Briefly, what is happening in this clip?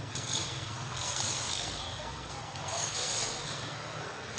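Street noise: motor vehicle engines running, with indistinct voices and a few knocks.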